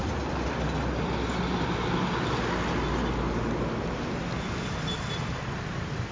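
Steady road traffic: a heavy container truck's diesel engine drone and tyre noise, with motorcycles and cars passing.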